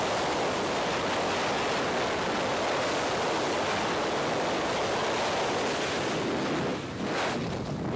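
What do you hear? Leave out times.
Freefall wind rushing loudly over a camera microphone during a tandem skydive, a steady roar of air.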